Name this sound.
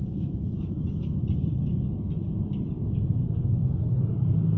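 wok stir-frying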